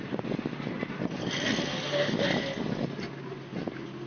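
An orange kitten crunching and chewing dry kibble from a plastic tray, a dense run of small crackles close to the microphone that thins out near the end. Background street noise swells in the middle.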